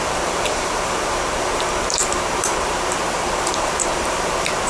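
A few faint, scattered mouth clicks from sucking and chewing a Toxic Waste hard sour candy, over a steady hiss.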